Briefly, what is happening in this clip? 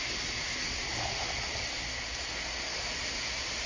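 N scale PA and PB model diesel locomotives running on the track.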